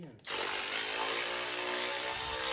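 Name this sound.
power tool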